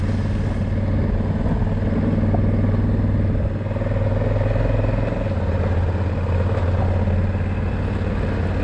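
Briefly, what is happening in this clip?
Motorcycle engine running while riding. Its pitch changes in steps a few times.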